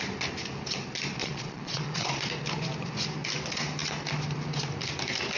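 Oracle cards being shuffled and handled by hand: a rapid, irregular run of light clicks and snaps from the card edges.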